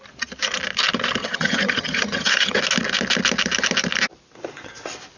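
Fast-forwarded sound of pliers working long metal clamp-nails loose from the cabinet board of an old stereo tower: a rapid, dense clatter of clicks and scrapes that stops suddenly about four seconds in.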